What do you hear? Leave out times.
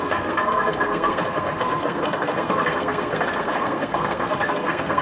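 Steam ploughing rig at work: a balance plough hauled across the field on a wire rope by a steam ploughing engine's winch, a steady mechanical running with rattling.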